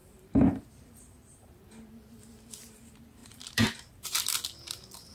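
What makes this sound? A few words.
parchment paper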